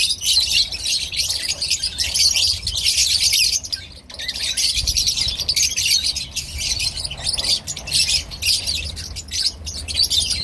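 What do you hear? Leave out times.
A large flock of lovebirds chattering all at once: dense, unbroken high-pitched chirping and twittering from many birds, with a faint low rumble underneath.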